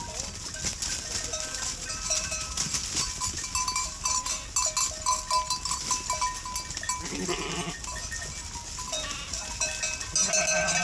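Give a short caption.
A flock of sheep walking past, bleating again and again, with one long quavering bleat late on, while the bells worn by some of the sheep clink and clank throughout.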